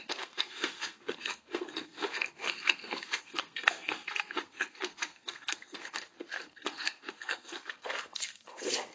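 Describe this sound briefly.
Close-miked eating.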